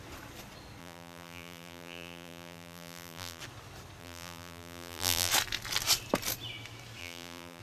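Rustling and scraping handling noise, loudest about five and a half seconds in, over a low steady hum, with short bird chirps twice in the background.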